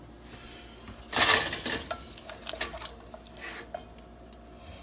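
A saucepan being handled on an electric coil stove: a short scrape about one and a half seconds in, followed by a few light clinks and taps against the pan.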